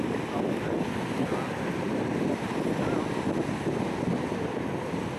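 Steady rush of churning water from a passing paddle steamer's wheels and wash, mixed with wind buffeting the microphone.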